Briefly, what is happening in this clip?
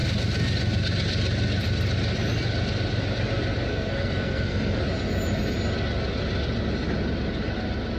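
A CSX intermodal freight train's low rumble slowly fading as it moves away past the crossing.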